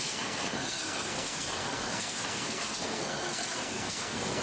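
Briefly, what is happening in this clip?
Sawmill machinery running: a steady, loud din of motors and chain conveyors with boards clattering along them.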